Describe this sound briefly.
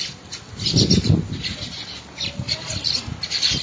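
A feeding flock of sparrows chirping continuously in many short, high notes, with some wing flutter.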